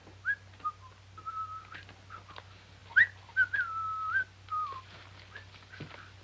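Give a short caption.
A person whistling a short, wavering tune in repeated phrases.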